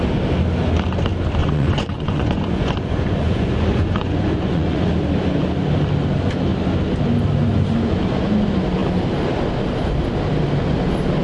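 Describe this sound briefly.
Cabin noise of a Marcopolo Paradiso 1800DD coach on a Scania K420 chassis under way: a steady diesel engine drone whose pitch shifts slightly up and down, mixed with road and wind noise heard from inside the bus.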